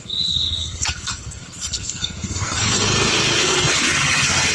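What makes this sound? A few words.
motor vehicle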